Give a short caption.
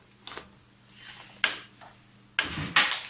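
Bare feet stepping onto a glass-topped bathroom scale on a tile floor.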